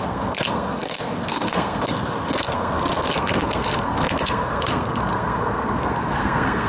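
Footsteps crunching on grit and rock salt on a concrete sidewalk, about one step every half second, thinning out to a few light crunches in the last couple of seconds.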